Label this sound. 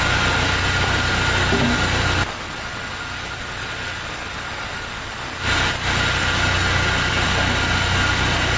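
band saw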